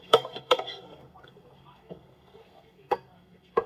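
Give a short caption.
A knife cutting a scrambled-egg patty in a bowl: irregular sharp clinks and taps of the blade against the bowl, some in quick clusters, over a faint low steady hum.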